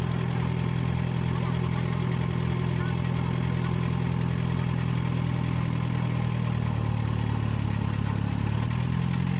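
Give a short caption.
Small crawler bulldozer's diesel engine running under work.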